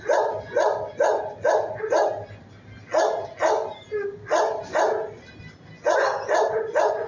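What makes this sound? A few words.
dog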